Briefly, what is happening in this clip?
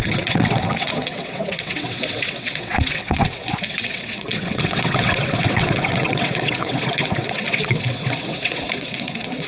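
Muffled underwater noise heard through a waterproof action-camera housing: a steady gurgling wash of water.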